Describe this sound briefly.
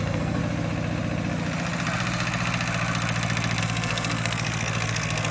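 Kubota L1501DT compact diesel tractor engine running steadily.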